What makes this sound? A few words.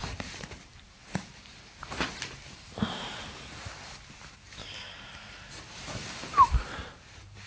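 chiropractic adjustment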